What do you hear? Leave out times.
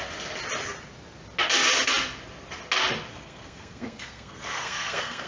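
Hands handling screws on the top of a white melamine cabinet box: several short bursts of scraping and rustling.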